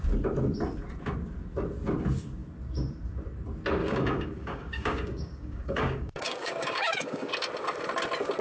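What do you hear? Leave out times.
Irregular clicks, taps and light scrapes of thin metal grille screens being handled and pressed into a VW Beetle's steel dashboard, with a few brief high squeaks.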